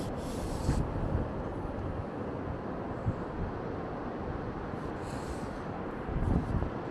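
Wind buffeting the microphone on an open beach: a steady low rumble with stronger gusts about half a second in and again near the end.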